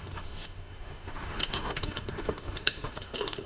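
Fountain pens clicking and knocking against each other as a hand gathers them up. Light, irregular ticks and taps that grow busier about a second in.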